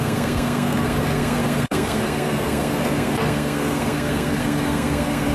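Steady low hum of running shop machinery, with one sharp click, a tap of metal, about three seconds in. The sound cuts out for an instant about one and a half seconds in.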